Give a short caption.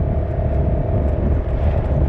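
Motor vehicle on the move: a steady low rumble of engine and road noise, with an engine hum whose pitch shifts now and then.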